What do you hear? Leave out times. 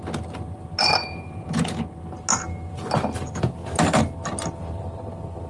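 Sharp clinks and taps of a drinking glass being handled, a sugar cube dropped into it, and the glass set on the stainless drip tray of a Philips LatteGo espresso machine, one clink ringing briefly.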